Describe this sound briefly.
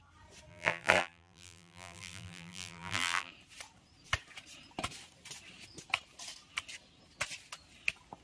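A knife chopping eel on a wooden block, sharp irregular knocks with pauses between them.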